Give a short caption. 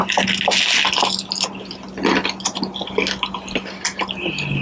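Close-miked eating sounds of crunchy tacos and nachos: short crisp bites and crunching chews scattered throughout.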